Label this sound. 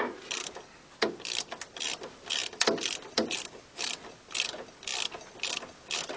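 ratchet spanner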